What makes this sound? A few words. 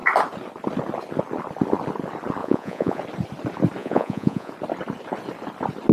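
audience applause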